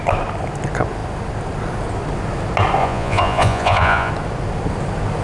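Short knocks and clinks of metal parts being handled inside a Datapaq TB5016 thermal barrier box: two early, then a quick cluster about two and a half to three and a half seconds in, over a steady low hum.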